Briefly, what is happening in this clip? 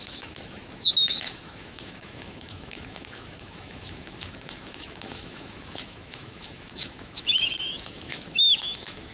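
Wood fire crackling with many sharp, irregular pops and clicks, and a few short bird chirps now and then.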